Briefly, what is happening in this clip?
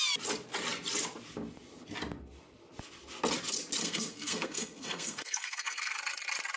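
Electric hand planer running against the wooden surfboard's rail.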